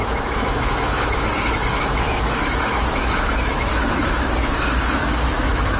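Steady outdoor background noise: a low rumble with a faint hiss and no distinct events.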